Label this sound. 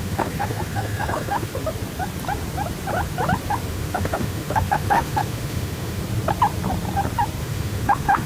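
guinea pig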